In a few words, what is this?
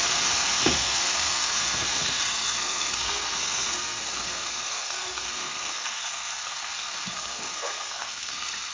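frying food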